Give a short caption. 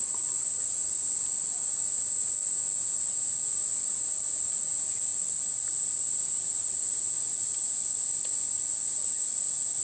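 Insects singing: a steady, unbroken high-pitched trill.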